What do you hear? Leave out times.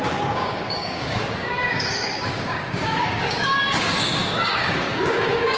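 Indoor volleyball rally in a large, echoing gym: repeated thumps of the ball being struck, voices of players and spectators calling out, and sneakers squeaking on the court floor.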